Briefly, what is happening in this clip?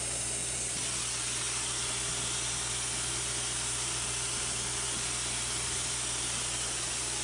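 Spray foam insulation gun hissing steadily as it sprays polyurethane foam into a stud wall cavity, with a few faint knocks.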